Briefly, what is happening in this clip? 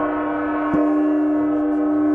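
Hanging Chinese gong struck again and again with a felt mallet, ringing with one steady deep tone under a shimmer of overtones.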